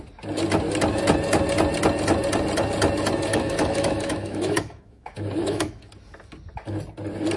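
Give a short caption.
Domestic sewing machine stitching through felt.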